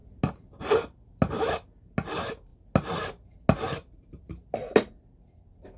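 Small hand file rasping across the top of a metal rivet in about seven strokes, a little over half a second apart, with a short pause before the last. The rivet head is being filed flat before it is hammered over.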